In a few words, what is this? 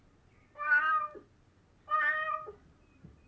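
cat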